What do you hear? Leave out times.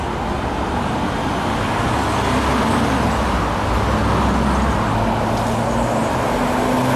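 Low hum of road traffic.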